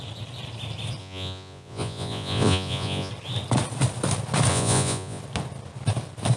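Soft scuffs, knocks and crumbling of loose sandy soil, with clothing rustle, as a man climbs out of a freshly dug pit; the knocks come scattered, the clearest about two seconds in and a run of them in the middle. Faint bird calls sit in the background.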